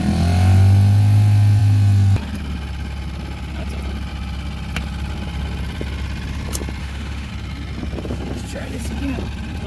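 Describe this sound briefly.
Small outboard motor running steadily on an inflatable dinghy under way, a low hum throughout.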